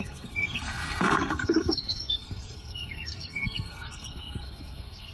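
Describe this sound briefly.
Birds chirping throughout.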